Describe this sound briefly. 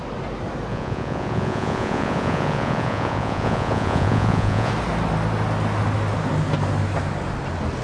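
City street traffic noise, with a motor vehicle's engine passing close.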